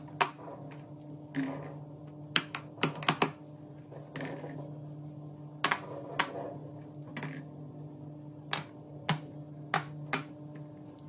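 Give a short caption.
Silicone pop-it bubbles being pressed and popped by a finger: short, sharp pops at an irregular pace, sometimes one at a time and sometimes two or three in quick succession.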